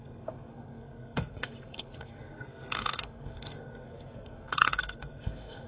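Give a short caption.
Paper and card pieces handled on a tabletop while a label is stuck on.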